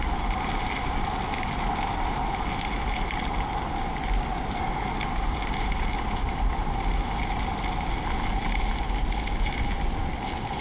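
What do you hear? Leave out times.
Bicycle tyres rolling steadily over a gravel trail, with wind rumbling on the microphone.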